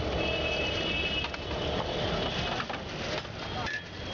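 Busy street-stall ambience: people talking and passing traffic, over an egg frying in hot oil on a gas-fired pan. A thin high tone comes in about half a second in and again near the end.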